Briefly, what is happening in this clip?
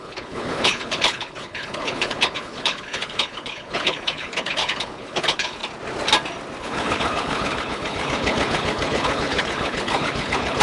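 A 1953 John Deere 70's two-cylinder engine running with an even, rapid beat.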